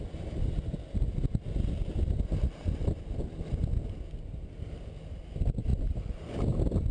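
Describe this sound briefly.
Wind buffeting an action camera's microphone in paragliding flight.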